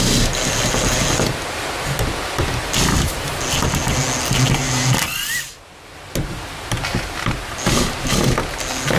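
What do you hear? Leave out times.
Cordless drill-driver running in short bursts as it tries to back screws out of a wooden bracket on a plank wall, with knocks between the bursts.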